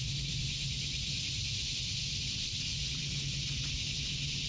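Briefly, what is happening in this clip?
Steady chorus of insects in swamp vegetation, an even high-pitched hiss that goes on without a break.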